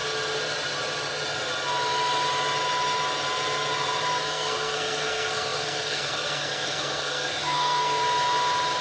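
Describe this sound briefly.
Mantis 6010 crawler crane's engine running, heard from inside the operator's cab, with a steady beeping alarm throughout. A high whine comes and goes.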